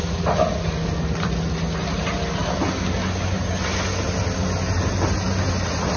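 Heavy mining diesel engines running with a steady low drone as a Komatsu PC2000 hydraulic excavator works, loading a haul truck.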